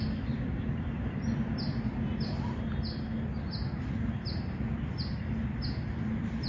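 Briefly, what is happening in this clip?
A small bird chirping over and over.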